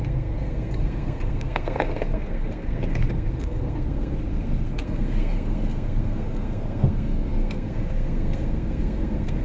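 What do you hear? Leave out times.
Car driving, heard from inside the cabin: a steady engine and road rumble, with scattered light clicks and rattles.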